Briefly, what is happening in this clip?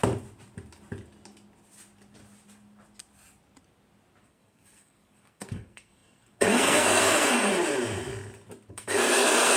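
Small electric kitchen chopper-grinder run in about four loud pulses with short breaks between them, its motor whine rising in pitch as it spins up and dropping away as it stops. A few light handling clicks come before it starts.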